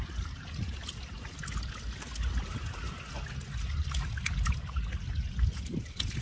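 Water trickling and dripping, with scattered small splashes over a low rumble.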